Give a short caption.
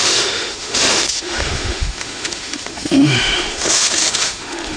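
Rustling and crunching in dry fallen leaves, in several bursts, as someone moves about on the forest floor.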